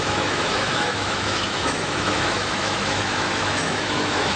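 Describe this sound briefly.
Automatic filling, plugging and capping machine running: a steady mechanical whir and hiss from its conveyor and drive.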